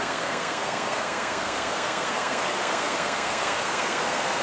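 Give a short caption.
Ryusei Falls, a tall waterfall, giving a steady, unbroken rush of falling water.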